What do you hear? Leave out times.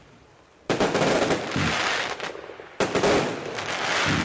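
Fireworks compound cake (Verbund) firing.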